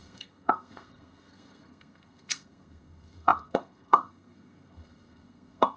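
About six short, sharp pops at irregular intervals, three of them close together a little past the middle.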